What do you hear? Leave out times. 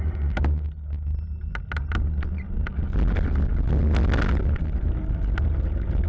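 Wind rumbling on the microphone of a camera riding on a moving bicycle, with scattered clicks and rattles over the road.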